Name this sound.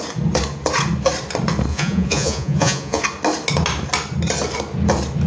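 spoon stirring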